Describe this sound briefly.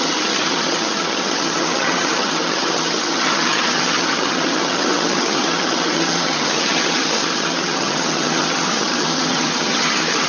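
Large CNC gantry plasma cutter cutting steel plate.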